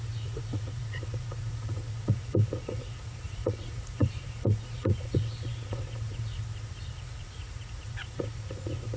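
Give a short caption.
Blue jay knocking at a feeder right by the camera.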